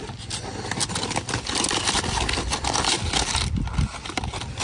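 Aluminium foil crinkling and rustling in irregular bursts as hands dig into and crumple a foil packet.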